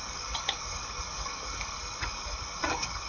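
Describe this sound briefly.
Computer mouse clicking over faint room hiss: a few scattered light clicks.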